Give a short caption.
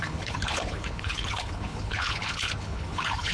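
Hands washing a whole fish in a stainless steel bowl of water: irregular splashing, sloshing and dripping over a steady low hum.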